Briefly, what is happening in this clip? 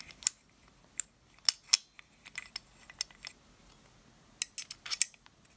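Irregular sharp clicks and taps of small metal internal parts of a VFC FNC gas-blowback airsoft rifle being handled and fitted, taking up the play around a pin.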